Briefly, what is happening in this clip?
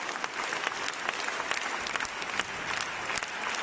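Audience applauding steadily and densely throughout, a continuous ovation of many hands clapping.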